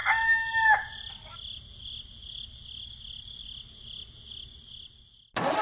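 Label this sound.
rooster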